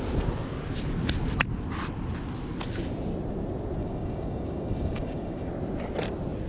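Wind buffeting the microphone as a steady low rumble, with a few light clicks about a half to one and a half seconds in, about two and a half seconds in, and again near the end.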